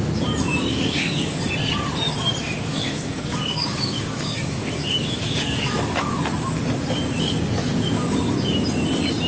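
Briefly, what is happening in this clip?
Rural outdoor ambience: small birds chirping on and off, over a steady high-pitched insect buzz.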